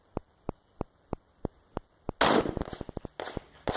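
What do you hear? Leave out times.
Handgun shots.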